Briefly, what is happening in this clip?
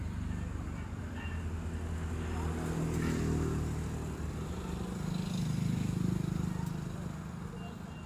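Road traffic passing.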